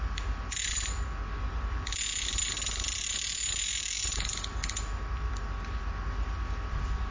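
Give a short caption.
Shimano Ocea Jigger 1501HG jigging reel worked by hand, its gears and ratchet whirring and clicking in spells.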